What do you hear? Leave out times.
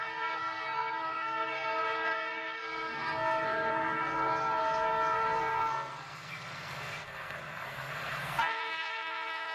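WDP4 diesel locomotive's multi-tone air horn sounding one long continuous blast as the train approaches.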